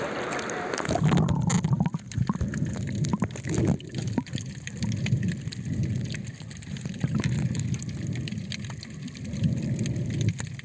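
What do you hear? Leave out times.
Muffled underwater rumble and sloshing of water around a submerged camera, with scattered clicks and knocks.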